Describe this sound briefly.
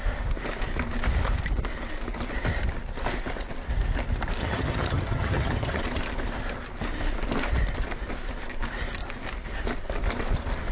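Mountain bike ridden fast over dusty, rocky singletrack, heard from a handlebar-mounted camera: tyres rolling over dirt and stones, and the bike rattling and clattering with frequent sharp knocks over the bumps. Wind buffets the microphone with a constant low rumble.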